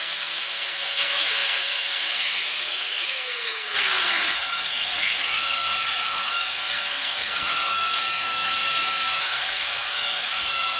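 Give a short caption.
An angle grinder with a wire wheel brushes a steel axe head and winds down.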